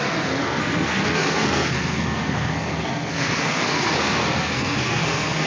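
Small sea waves breaking and washing up a sandy beach: a steady hiss of surf that eases a little about halfway through.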